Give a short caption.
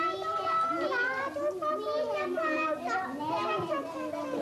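A group of young children's voices, several high voices overlapping and calling out at once without a pause.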